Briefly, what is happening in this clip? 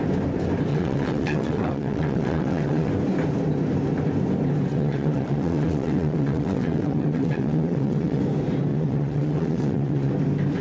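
Helsinki tram running along snowy street rails, heard from inside the car. A steady low rumble of wheels and running gear, with scattered clicks and a few brief high-pitched squeaks.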